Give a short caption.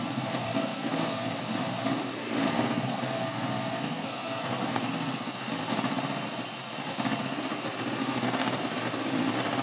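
Electric hand mixer running steadily, its twin beaters whipping egg whites into a thick meringue for a marshmallow filling.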